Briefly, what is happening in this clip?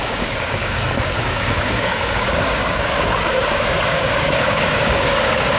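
Shallow woodland stream running over rocks.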